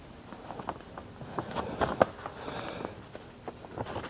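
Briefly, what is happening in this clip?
A pause in a man's speech.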